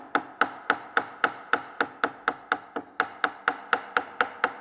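Nylon-headed mallet tapping the wood of an old table, about four light, even blows a second, knocking a mortise-and-tenon joint apart. The blows stop near the end.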